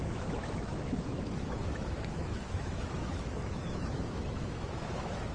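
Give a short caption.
Small waves lapping and washing up over a pebble shore.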